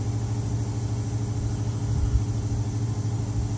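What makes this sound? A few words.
machine hum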